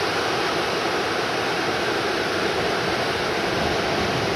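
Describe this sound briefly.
Ocean surf breaking and washing, a steady, even rushing noise.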